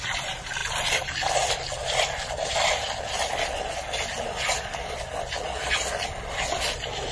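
Hand milking: milk squirted into a pail in repeated short strokes, with a faint low hum underneath.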